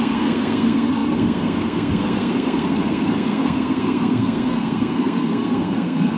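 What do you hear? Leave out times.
Rhaetian Railway narrow-gauge electric passenger train running steadily on the rails.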